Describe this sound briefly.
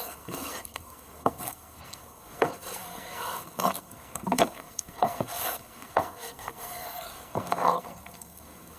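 Knife knocking on a wooden cutting board as raw stingray is sliced, mixed with clinks and taps of metal bowls and glass spice jars being handled.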